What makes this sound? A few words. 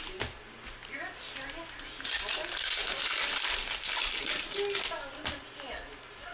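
card packs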